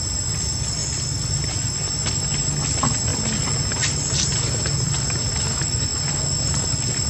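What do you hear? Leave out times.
Outdoor ambience: a steady high-pitched whine and a low hum throughout, with scattered light clicks and rustles of dry leaves as monkeys shift on the leaf-littered ground.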